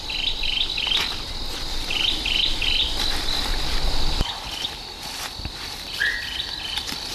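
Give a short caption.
Insects droning steadily in a high, even note, with birds chirping in short repeated bursts.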